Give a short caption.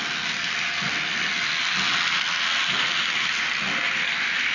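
Model train locomotive running along the track: a steady motor and gear whir with regular clicking of the wheels over the rail joints.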